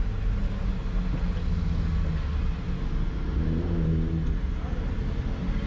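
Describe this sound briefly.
Mercedes Sprinter van's engine idling, a steady low rumble heard from inside the cabin.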